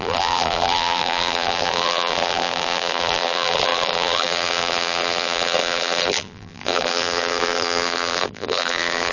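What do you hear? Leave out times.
An MST RC crawler's electric motor and gears whining under throttle as it drives through mud and water, the pitch rising and falling as the throttle changes.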